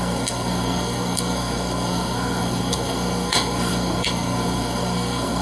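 Several small, sharp plastic clicks, the sharpest about three seconds in, as the front case of a GoPro Hero3 Black is pressed and snapped back onto the camera body around its edges.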